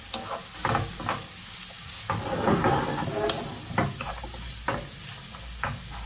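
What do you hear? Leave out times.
Chopped onion and carrot sizzling as they fry in a frying pan, with a utensil clicking and scraping against the pan as they are stirred. The clicks are sharp and irregular.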